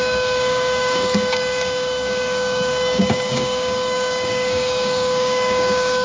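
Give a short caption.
A motor runs at a steady, high, whining pitch.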